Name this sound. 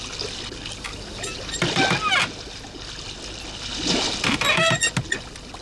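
water splashing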